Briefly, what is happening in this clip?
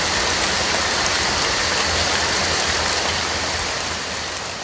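Rain falling steadily.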